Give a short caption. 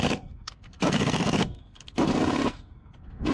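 Impact wrench run in about ten short bursts, driving the retainer bolts into a Cat 740 rock truck's wheel hub to pull the wheel up against its shims. Before that, a steady low machine drone winds down in pitch and fades out.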